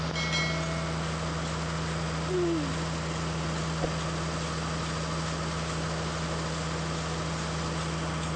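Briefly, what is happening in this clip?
Diesel engine of a passenger diesel multiple unit's power car running steadily, a low, even hum.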